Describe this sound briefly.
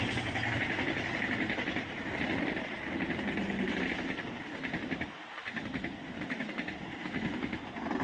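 Long-distance passenger train (KA Jayabaya) passing close by at speed: a steady rushing rumble with rapid wheel clicks over the rails.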